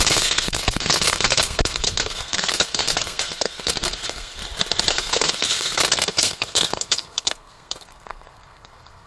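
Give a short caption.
"Dragon" ground fountain firework spraying sparks.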